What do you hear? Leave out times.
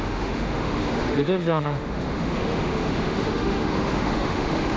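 Steady riding noise from a BMW G310GS motorcycle on the move in city traffic: wind rush on the helmet microphone over the running engine and surrounding traffic.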